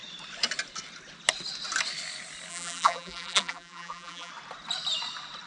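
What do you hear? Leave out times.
Outdoor bush ambience: birds calling in short repeated chirps over a steady high-pitched hum, with a few sharp clicks.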